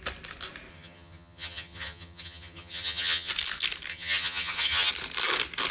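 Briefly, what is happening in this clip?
Cardboard of a 2020 Bowman Chrome mega box being handled and torn open in short rustles and clicks.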